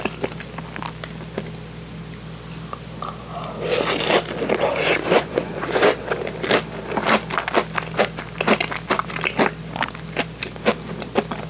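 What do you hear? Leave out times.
Close-miked eating sounds: chewing of meat sauce spaghetti with many sharp, wet mouth clicks, broken by three louder, noisier spells.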